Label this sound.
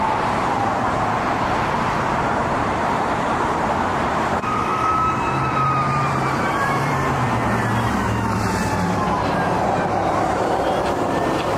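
siren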